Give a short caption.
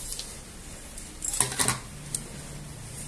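Light scattered clicks and rustles of hands spreading and pressing chopped toasted almonds over vermicelli in a metal ring mould.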